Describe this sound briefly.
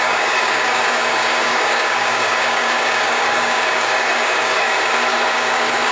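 Grizzly G4003G gear-head lathe running at about 600 RPM with a grooving tool feeding into a spinning leaded brass rod. It makes a steady machine whine with a constant cutting hiss, unchanging throughout.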